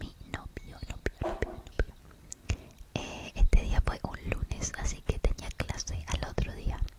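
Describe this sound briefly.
A woman whispering close to the microphone, with many short clicks all through.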